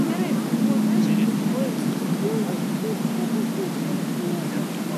Recordist: Saso Puckovski
Description: Sunny day at the peak of the dune, about 40m from the Sun Dial. Tourists, wind and bush crackling noises. Recorded with ZOOM H2N Handy Recorder.